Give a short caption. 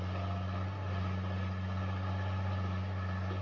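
Tracked excavator's diesel engine running steadily under load as it digs, with scattered knocks and clatter of the bucket and stones in rocky ground.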